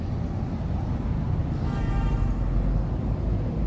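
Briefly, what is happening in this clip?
City street traffic.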